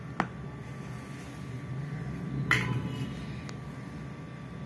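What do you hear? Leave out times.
Clinking and clattering of small hard objects.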